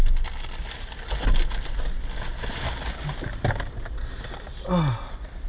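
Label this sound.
thump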